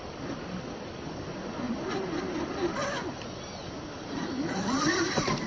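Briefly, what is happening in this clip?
Electric drive of an RC rock crawler (INJORA 550 35T brushed motor on a HobbyWing QuicRun 1060 ESC) whining, its pitch rising and falling with the throttle as the truck climbs through a shallow stream, over steady rushing water.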